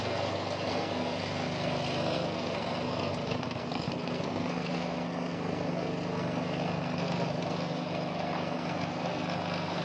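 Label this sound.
vibrating table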